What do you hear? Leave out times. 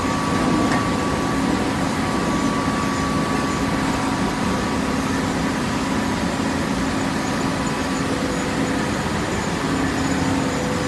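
Automatic horizontal hydraulic baler and its feed conveyor running: a steady mechanical drone with several steady hums, and a higher whine that comes and goes.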